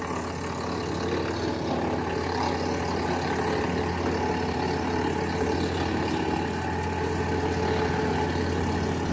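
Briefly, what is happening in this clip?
Tractor-driven Woodland Mills wood chipper running steadily as freshly cut green branches are fed in.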